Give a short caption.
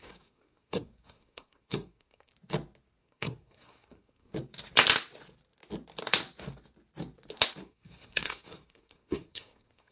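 Thick, glossy purple slime being squeezed, pressed and poked by hand: a run of short, irregular sticky crackles and pops.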